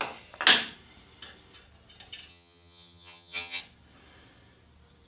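A wooden block and small parts being set down and shifted on the metal top of a table saw: a series of sharp knocks and clacks, the loudest about half a second in and a quick group of three around three seconds in.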